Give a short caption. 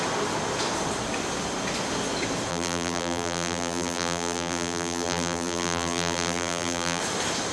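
Steady rumbling noise of a parked airliner and its ground equipment heard inside an enclosed jet bridge.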